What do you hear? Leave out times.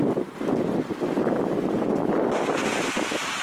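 Wind gusting against the microphone in irregular low rumbles.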